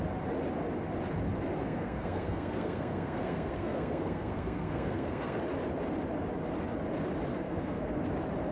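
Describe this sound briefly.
Keisei 3000 series commuter train running at a steady speed, heard from inside the car: an even rumble of wheels on rail with rail-joint clicks and a faint steady whine.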